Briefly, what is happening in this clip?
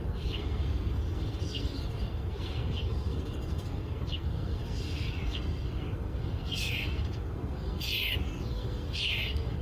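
House sparrows chirping: a steady run of short, high chirps throughout.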